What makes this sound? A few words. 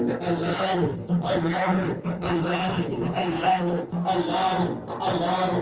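crowd chanting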